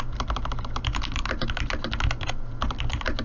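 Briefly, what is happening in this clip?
Continuous fast typing on a Discipline 65 custom mechanical keyboard with lubed Alpaca linear switches, a POM plate and an acrylic case: a steady stream of key clacks, broken by a few brief pauses.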